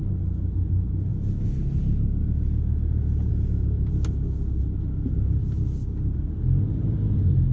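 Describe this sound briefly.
Audi R8 V10 Plus's naturally aspirated V10 heard from inside the cabin, pulling away gently at low revs and low speed. The note rises and falls in pitch a few times as it moves up through the first gears.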